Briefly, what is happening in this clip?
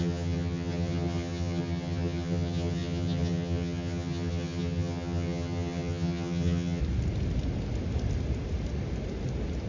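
Steady rain falling through a thunderstorm, with low thunder rumbling underneath.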